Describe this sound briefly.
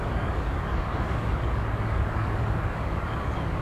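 Early-morning countryside ambience: a steady low rumble with scattered bird calls.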